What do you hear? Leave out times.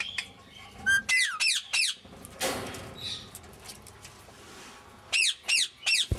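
Grey Indian ringneck parakeet chattering: rapid spells of warbling, whistled calls and squawks that slide up and down in pitch.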